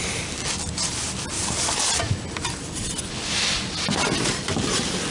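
Handling noise and rubbing as a metal license plate is picked up and brought to a heat-wrapped exhaust pipe. There is one sharp clack a little over three and a half seconds in, then a few lighter knocks.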